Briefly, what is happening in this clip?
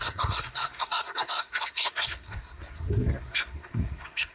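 Chukar partridges calling in long runs of rapid, repeated notes.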